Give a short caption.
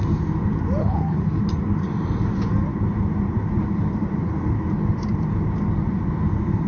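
Steady engine hum and rumble inside the cabin of a Boeing 737 on the ground, with a faint high whine over it.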